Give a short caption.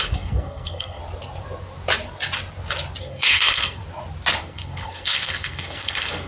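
Packaging wrap and tape being torn and crinkled off a bundle of rods: a run of short crackles and rustles.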